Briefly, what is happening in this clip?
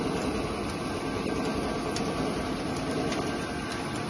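ALDOOSANLE CNC lathe turning a large workpiece under coolant spray: a steady machine din of the spinning spindle, cutting and coolant, with faint steady tones. It swells briefly a few times.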